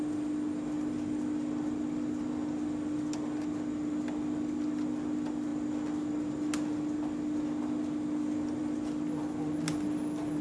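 Steady electrical hum from a large washing machine's control cabinet, one even tone over a faint mechanical whir. Four sharp, thin clicks a few seconds apart are a screwdriver touching metal terminals.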